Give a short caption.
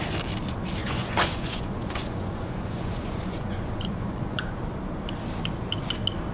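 Sheets of paper being handled, with scrapes and rustles, over a steady low room hum; later a few light, sharp clicks, like a brush tapping against a small glass beaker.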